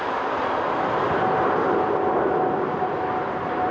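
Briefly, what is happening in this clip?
Boeing 787 airliner jet engines at takeoff thrust through the takeoff roll and climb-out.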